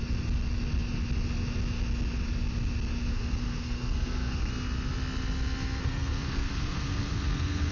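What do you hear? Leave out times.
Kawasaki Ninja 300's parallel-twin engine running at a steady cruise under heavy wind rush.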